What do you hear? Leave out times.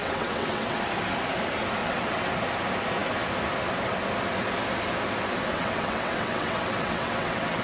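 Small roadside waterfall cascading down a mossy rock face: a steady rush of falling and splashing water.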